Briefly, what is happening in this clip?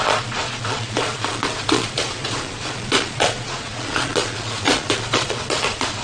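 Natural-hair shaving brush working soap into a lather on a bearded face: faint, irregular soft wet clicks and swishes.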